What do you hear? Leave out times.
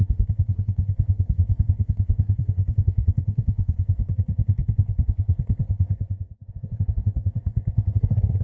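Royal Enfield Meteor 350's single-cylinder engine idling with an even, fast exhaust beat.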